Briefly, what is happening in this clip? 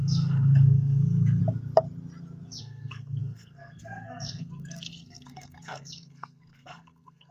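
Crackly rustling of a thin plastic bottle and coconut coir being handled over a low rumble.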